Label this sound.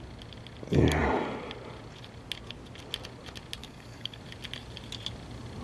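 carburetor parts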